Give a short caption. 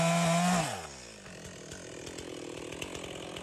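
Stihl MS 362 two-stroke chainsaw bucking a log into firewood rounds.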